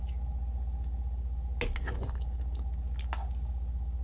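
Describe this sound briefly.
Metal spoon poking and scooping fluffy slime in a glass dish: soft squishes with a few short, sharp clicks of the spoon against the glass, over a steady low hum.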